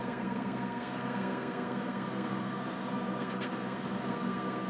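Gravity-feed airbrush hissing as it sprays, starting abruptly about a second in, with a brief break a little past halfway. A steady low hum runs underneath.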